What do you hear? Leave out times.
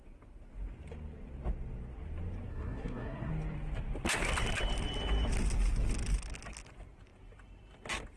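Road vehicle crash: engine and road noise with the engine note rising.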